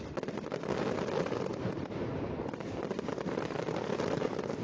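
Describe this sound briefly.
Aerial fireworks display: a dense, continuous barrage of shell bursts.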